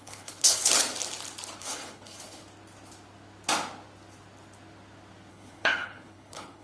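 Trading-card packaging and hard plastic card cases being handled on a desk: a crinkly rustle for about two seconds, then two sharp plastic clacks about three and a half and five and a half seconds in.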